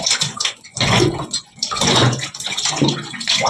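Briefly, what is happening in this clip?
Tap water running and splashing over an electric water-heater element as it is rinsed and turned by hand, spattering into a plastic bucket in uneven surges.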